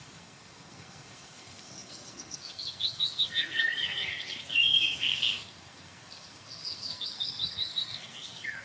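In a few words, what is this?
songbird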